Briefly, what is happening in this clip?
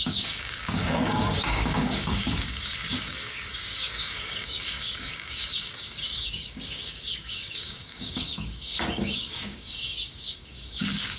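Tortilla wrap frying in a nonstick frying pan: a steady fine crackling sizzle.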